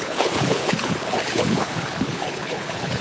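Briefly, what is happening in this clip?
Shallow ocean surf washing and swirling around the waders, with wind buffeting the microphone.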